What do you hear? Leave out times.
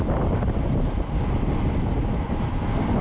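Heavy wind buffeting the microphone at bicycle-racing speed, a steady low rush with scattered short clicks and rattles.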